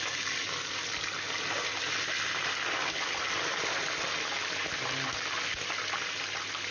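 Half a chicken sizzling in hot oil in a stainless steel pot: a steady crackling hiss with scattered small pops as it shallow-fries in oil that only part-covers it.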